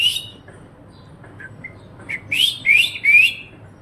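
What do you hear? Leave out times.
Rose-ringed parakeet calling.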